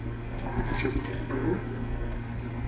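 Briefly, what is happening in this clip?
A steady low hum.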